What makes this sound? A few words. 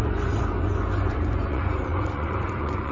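engine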